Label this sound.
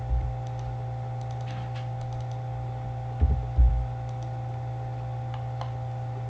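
computer keyboard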